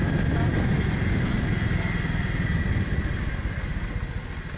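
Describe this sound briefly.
Motorcycle engine running under way up a steep road, with wind rushing over the microphone. The engine gradually grows quieter.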